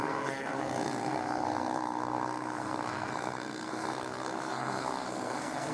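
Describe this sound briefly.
Several off-road motorcycle engines running together as the bikes race, their overlapping pitches rising and falling as the riders rev and change speed.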